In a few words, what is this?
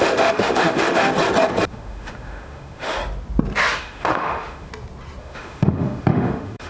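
saw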